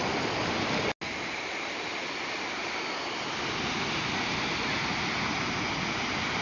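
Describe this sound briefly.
Fast, swollen moorland stream rushing over stones in a steady wash of white water.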